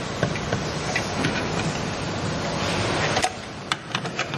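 Clicks and light knocks of hands handling metal fittings and the plastic housing of a traffic light, over a steady background rumble that drops away abruptly about three and a half seconds in. A few sharper clicks follow as the panel cover is fitted.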